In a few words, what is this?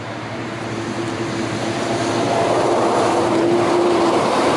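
car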